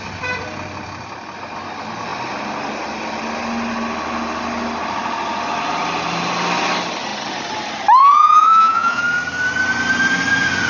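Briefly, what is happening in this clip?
Fire engine's motor running as it pulls out.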